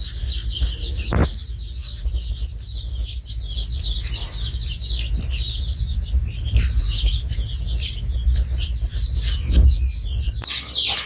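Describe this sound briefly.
Birds chirping in the background over a steady low rumble.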